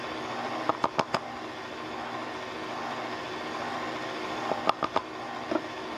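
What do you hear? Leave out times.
Electric stand mixer running steadily at low speed, its beater turning through thick cake batter while flour is added gradually.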